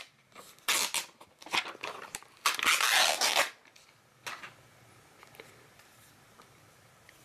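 Protective plastic film being peeled off the back of a tablet, in a few short crackling rips and one longer peel about two and a half seconds in. After that comes quiet handling with a light tick.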